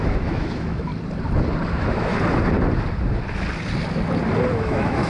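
Choppy sea water sloshing and splashing against a boat's hull, with wind buffeting the microphone and a steady low hum underneath.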